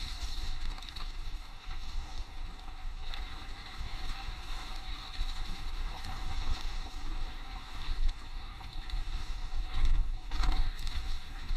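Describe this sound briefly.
Mountain bike descending a rough dirt trail, heard from a chest-mounted action camera: continuous rumble and rattle from the trail with wind on the microphone, broken by a few sharp knocks from bumps.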